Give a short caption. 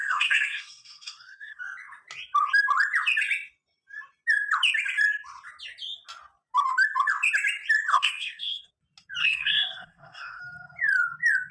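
White-rumped shama singing loudly.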